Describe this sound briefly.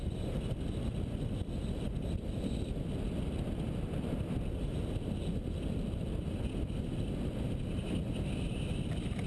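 Wind buffeting the microphone of a camera moving fast downhill, a steady low rumble.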